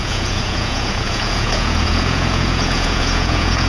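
Fire truck's diesel engine running, getting louder and deeper about two seconds in as the truck moves off, over a steady background hiss.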